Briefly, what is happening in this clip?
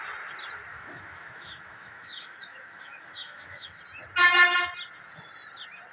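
Small birds chirping again and again over a steady hiss.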